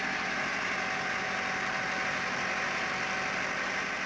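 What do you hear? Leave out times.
A tractor-driven wheat thresher running steadily: a Massey Ferguson 375's diesel engine working under load to power the threshing machine, with the thresher's mechanism running along with it in a loud, even drone.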